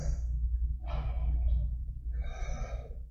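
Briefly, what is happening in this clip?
A woman holding a yoga standing pose breathing audibly, about five slow breaths in and out, each a soft rush of air, over a steady low hum.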